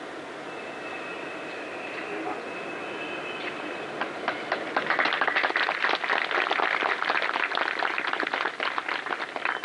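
Audience clapping. It starts scattered about three and a half seconds in, quickly fills out into many quick, irregular claps and keeps going. Before it there is only a quiet room hum with a faint steady high tone.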